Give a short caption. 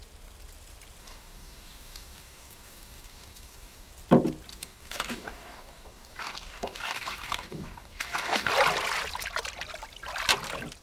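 Bathwater splashing and trickling in a bathtub as a person washes, lifting water over her arms in several separate bursts.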